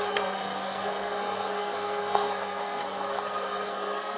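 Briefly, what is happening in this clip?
Small crawler bulldozer's diesel engine running steadily as the machine tracks away, a constant hum with a few faint clicks.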